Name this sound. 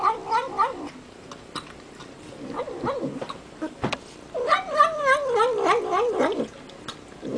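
cat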